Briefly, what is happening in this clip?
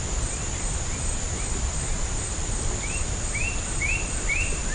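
Steady high-pitched insect drone over a low rumble.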